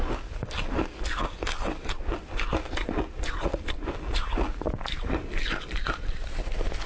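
Shaved ice crunching as it is bitten and chewed, in quick irregular crunches, with a metal spoon scooping through the ice in a glass bowl.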